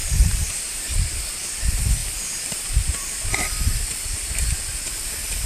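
Footsteps of a hiker walking a forest trail, low thuds about every three-quarters of a second, over a steady high-pitched hum of rainforest insects.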